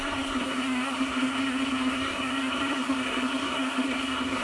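DMM DYN4 AC servo motor running as a mill spindle drive, with the lower half of the spindle removed. It gives a steady hum built on one strong low tone with fainter higher tones. Its mounts are sanded flat and set on a wooden spacer for vibration isolation.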